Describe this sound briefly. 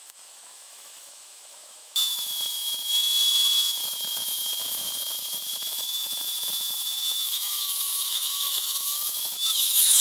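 Compound mitre saw cutting through aluminium angle: a loud hiss of cutting with a steady high whine from the blade.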